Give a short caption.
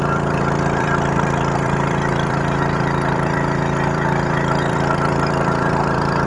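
Small petrol engine driving a tubewell's water pump, running steadily at constant speed with an even hum.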